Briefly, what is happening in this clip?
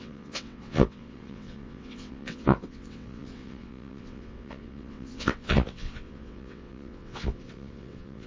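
Hammer blows on the steel fuel tank of a 1978 Suzuki GS750, knocking the knee indentations into its sides.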